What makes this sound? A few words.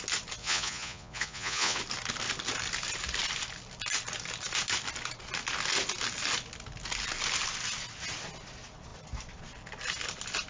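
packaging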